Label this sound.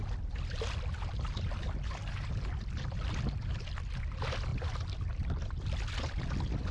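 kayak paddle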